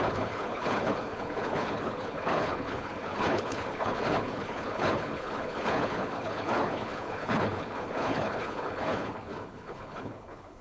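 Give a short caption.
Candy RapidO front-loading washing machine drum tumbling wet laundry in water.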